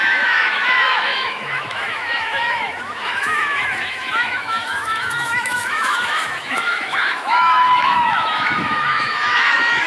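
Several women's voices calling and shouting to each other across an open playing field during play, overlapping and too far off for words to be made out, with one louder, drawn-out call about eight seconds in.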